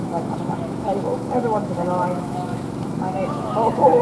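Voices calling out, not close, over a steady low rumble.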